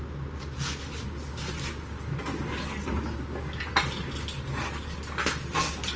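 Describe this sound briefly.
Scattered metallic clicks and knocks as a bare Land Rover 300Tdi engine block is handled and turned on an engine stand.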